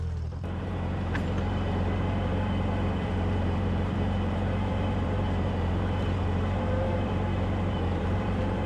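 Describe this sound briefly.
Tractor engine running steadily under load while pulling a plow through garden soil.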